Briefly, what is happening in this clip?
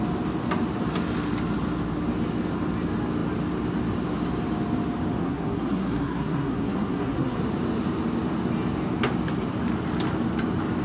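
JCB 3DX backhoe loader's diesel engine running steadily under load while the backhoe digs soil. Brief higher whines come now and then, with a few sharp knocks.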